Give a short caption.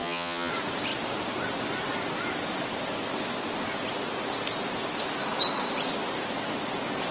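Small forest stream running over rocks with a steady rushing, while birds chirp and call on and off above it.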